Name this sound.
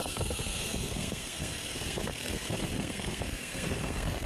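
RC helicopter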